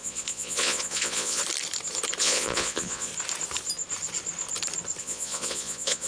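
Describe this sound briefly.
Plastic courier mailer crinkling and rustling as hands pull and tear it open, with scattered sharp crackles and snaps of the plastic.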